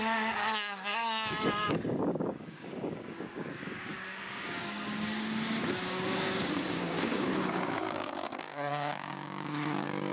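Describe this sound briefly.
Rally cars driven flat out: a Renault Clio rally car's four-cylinder engine held at high revs through the bends.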